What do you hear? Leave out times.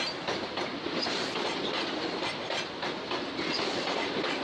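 Train of Mark 3 passenger coaches rolling past, its wheels giving a steady clickety-clack of sharp clicks over the rail joints.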